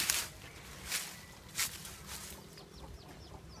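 Three short rustles, most likely leaves and twigs of lime-tree branches brushing past the handheld phone, with faint bird calls in the background in the second half.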